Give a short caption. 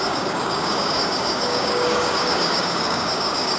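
Insects singing in a steady, fast-pulsing high trill, over a steady outdoor background noise.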